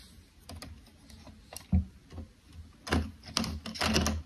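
Lego Technic plastic parts clicking and rattling as a hand presses and fits pieces on the model: a few sparse clicks, then a busier run of sharper clicks from about three seconds in.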